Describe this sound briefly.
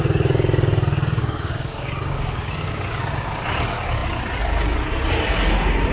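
Slow, congested street traffic close by: motorcycle and car engines idling and creeping past.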